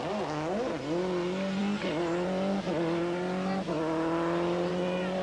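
Subaru Impreza WRC rally car's turbocharged flat-four engine at full throttle. The revs swing up and down for the first second, then climb steadily through several quick upshifts, each marked by a short break in the engine note.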